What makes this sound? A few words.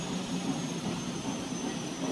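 freight train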